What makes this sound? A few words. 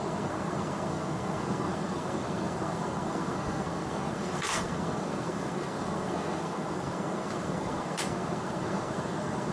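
air rifle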